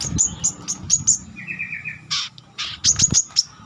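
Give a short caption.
Brown-throated sunbird giving short, sharp upward-hooking chirps and a few brief trills.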